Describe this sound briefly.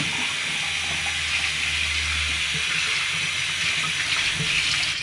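Kitchen sink tap running, with water splashing over a Silkie chicken being rinsed.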